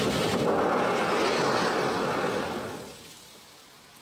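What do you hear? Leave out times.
A mass of safety matches igniting together in a huge flare-up, a loud rushing hiss.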